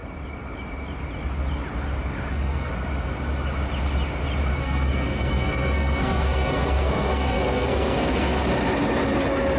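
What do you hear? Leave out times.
Diesel freight locomotives (a 49 class leading BRM002) approaching with a container train.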